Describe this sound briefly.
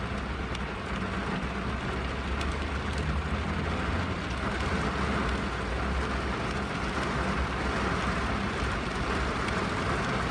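Steady rain on a window and roof, an even hiss that swells and eases slowly, over a constant low rumble.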